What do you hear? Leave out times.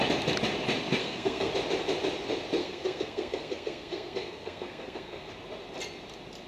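JR Freight EF210 electric locomotive hauling a single brake van passes by.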